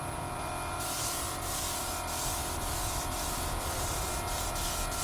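Gravity-feed air spray gun hissing as paint is sprayed onto a motorcycle fuel tank: the hiss starts about half a second in and runs in passes broken by short pauses, over a steady hum.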